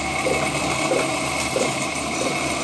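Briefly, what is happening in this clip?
Wood lathe running, with a hand-held turning tool cutting into the spinning wooden blank. The sound is a steady machine hum and hiss.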